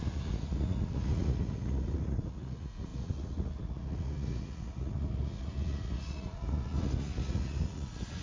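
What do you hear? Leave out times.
Heavy wind buffeting the microphone, over the faint whine of a small Align T-Rex 250 electric RC helicopter's motor and rotor blades in flight, its pitch rising and falling as it manoeuvres.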